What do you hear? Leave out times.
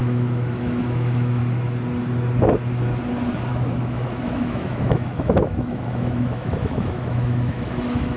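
Heavy diesel machinery of a land drilling rig running under load while the mast is lowered.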